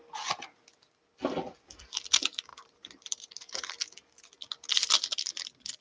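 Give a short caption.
Gold foil trading-card pack (Panini Plates & Patches) crinkling in the hands and being torn open.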